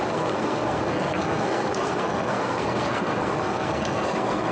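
Pot of pork menudo stew simmering on the stove at medium-high heat: a steady bubbling hiss.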